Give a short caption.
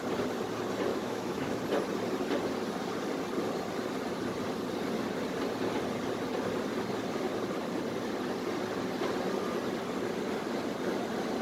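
Tatra T3SU tram running along the track, heard from inside the car: a steady rumble of wheels on the rails.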